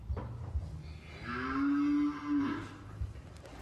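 A single cow moo lasting about a second and a half, steady in pitch and dipping slightly at the end.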